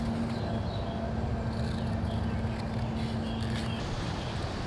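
Scissors making faint snips through thin envelope paper, with a small click near the start. Under it is a steady low hum that stops about four seconds in.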